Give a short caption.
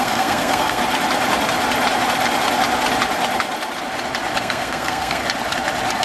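Antique flat-belt-driven centrifugal water pump running, belt and pulley turning with a fast, steady mechanical clatter.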